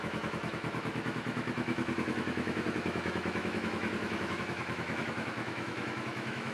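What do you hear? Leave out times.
A few clicks.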